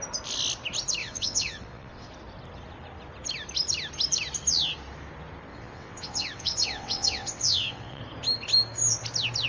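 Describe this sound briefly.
European goldfinch singing.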